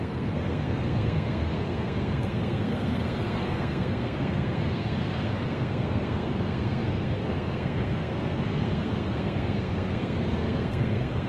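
Steady low rushing noise of wind buffeting a phone microphone on an open high-rise rooftop.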